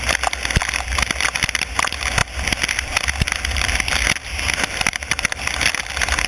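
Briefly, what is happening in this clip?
Car driving on a wet road in heavy rain: rain strikes the car and camera as a dense hiss with many small ticks, over the low rumble of the engine and tyres.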